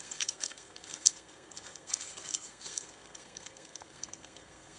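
Handling of a plastic Transformers Armada Cyclonus action figure: scattered light clicks and rustling as its arms are moved into pose.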